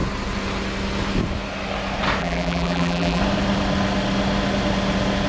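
Mazda AZ-Wagon (Suzuki Wagon R) kei car idling with the air conditioning running, a steady engine hum with a constant low tone. A short swish comes about one and a half seconds in.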